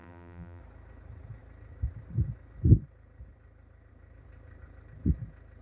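Road traffic rumbling steadily, with a car passing just at the start, and several dull low bumps on the phone's microphone.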